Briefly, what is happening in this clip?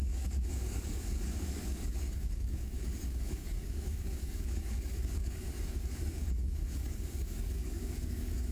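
A car driving at speed on a winding road, heard from a camera mounted outside the car: a steady, heavy low rumble of wind on the microphone and road noise.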